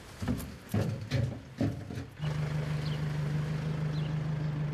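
A few short knocks and clicks in the first couple of seconds. Then a minibus engine starts a steady low hum as the van drives off over snowy ground.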